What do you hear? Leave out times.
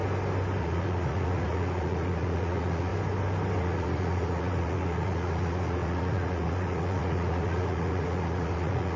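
Truck-mounted water-well drilling rig running as it drills a borehole: a loud, steady heavy engine drone with an even rushing noise over it.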